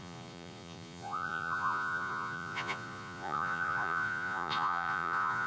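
Common loon giving its quavering tremolo call, a rapid wavering warble that starts about a second in. A second quavering line joins about two seconds later and both carry on.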